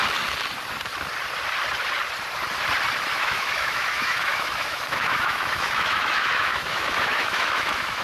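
Wind rushing over the microphone on a moving motorboat, mixed with water noise from the hull. It is an even rush with no clear engine note, swelling louder a few times, most of all about five and a half to six and a half seconds in.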